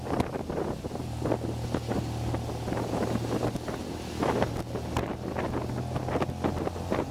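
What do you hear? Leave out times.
MGA roadster's four-cylinder engine running under load, heard from inside the open car.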